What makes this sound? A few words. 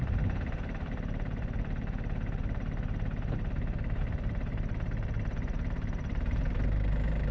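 vehicle engine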